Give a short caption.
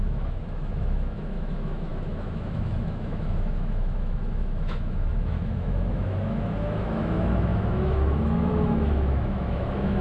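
The diesel engine of a Mercedes-Benz OF 917 medium bus running, with road noise, as heard from the driver's cabin.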